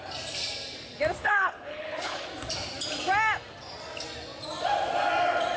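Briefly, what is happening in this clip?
Live basketball play in an echoing gym: sneakers squeaking on the hardwood court in short rising and falling squeals, the ball bouncing, and voices calling out across the hall.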